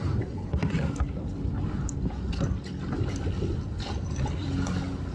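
Water splashing and lapping around a small boat, with a handful of sharp knocks, the loudest just under a second in and at about two and a half seconds. A low steady hum comes in toward the end.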